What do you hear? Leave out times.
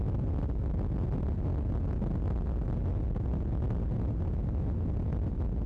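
Steady, loud wind noise buffeting the microphone: a low rumbling rush with no letup.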